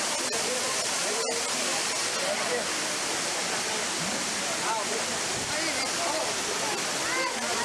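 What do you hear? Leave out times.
Waterfall pouring into a rock pool close by: a steady, unbroken rush of falling water, with people's voices chattering over it.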